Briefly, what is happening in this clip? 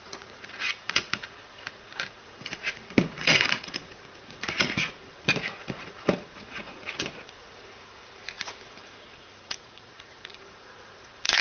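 Plastic eyeglass frames clicking and clattering on a table as they are picked up, handled and set down: a scatter of light clicks.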